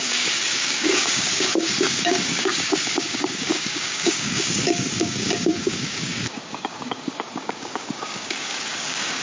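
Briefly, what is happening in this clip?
Sliced onions and tomato pieces frying and sizzling in oil in a large metal pot, with a metal ladle scraping and knocking against the pot as they are stirred.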